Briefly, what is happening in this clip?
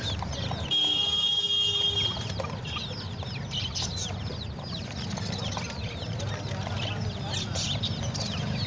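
Chickens clucking in a cage amid a constant din of many small caged birds chirping.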